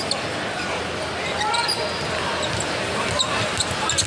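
Basketball being dribbled on a hardwood court over a steady arena crowd murmur, with a faint voice briefly about two seconds in.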